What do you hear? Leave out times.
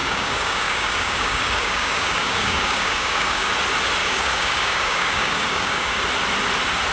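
Steady, even rush of running water, with no bird calls.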